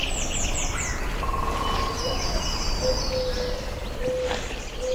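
Several birds singing in a forest: runs of high falling chirps and trills at the start, then a few short, low whistled notes, over steady low background noise.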